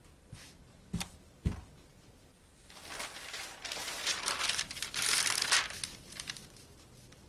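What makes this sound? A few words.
paper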